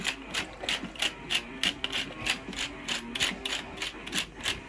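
Hand-twisted metal pepper mill grinding black pepper: an even run of ratcheting clicks, about three a second.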